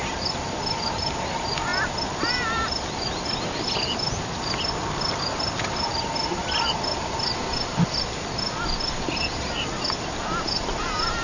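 Bush ambience of insects and birds: a steady high insect drone with regular cricket-like chirps, and bird calls that rise and fall now and then, a cluster of them near the end.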